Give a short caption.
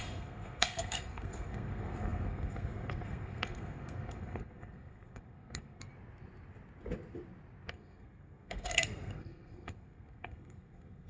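Scattered light metallic clinks and clicks of hand tools and parts being handled.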